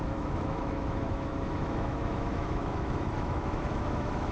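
Royal Enfield Himalayan's single-cylinder engine running at a steady cruise, its pitch holding level, under a constant rush of wind and road noise.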